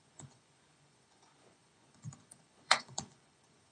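A few faint, scattered computer keyboard keystrokes in near silence, the last one near the end the loudest.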